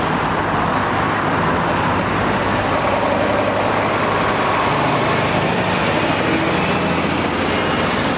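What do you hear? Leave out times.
Articulated diesel lorries driving past one after another, engines running and tyres on the road, over steady traffic noise.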